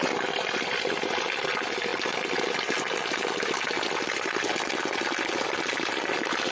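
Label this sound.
water spout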